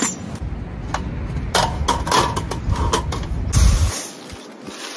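Metal folding table frame clacking and knocking as it is opened out and set down: a string of sharp clicks over a low rumble for the first three seconds or so. About four seconds in the rumble stops and a brief soft hiss follows as rice is poured from a plastic bag into a pot.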